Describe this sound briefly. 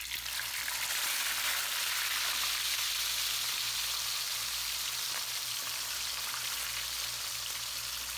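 Hot cooking oil sizzling steadily in a pan as tilapia fries.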